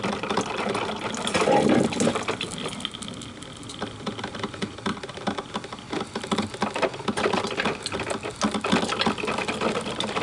Sound effects > Objects / House appliances
This is oddly soothing.